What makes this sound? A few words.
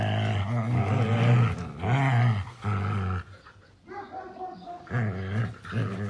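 dog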